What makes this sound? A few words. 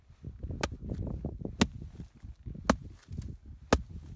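shovel tapping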